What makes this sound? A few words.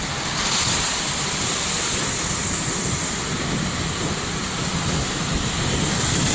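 traffic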